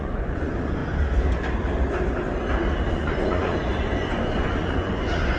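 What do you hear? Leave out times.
R160 subway train approaching through the tunnel and entering the station, its rumble growing steadily louder.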